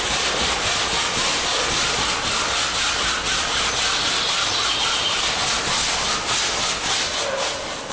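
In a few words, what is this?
paintbrush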